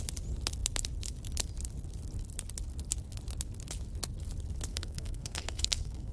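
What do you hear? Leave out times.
Fireplace fire crackling: irregular sharp pops and snaps over a steady low rumble.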